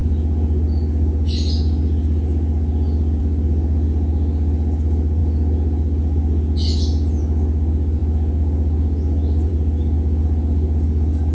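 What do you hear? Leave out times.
Steady low background hum.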